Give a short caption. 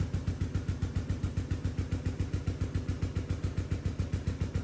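A motor running steadily with an even, rapid pulse.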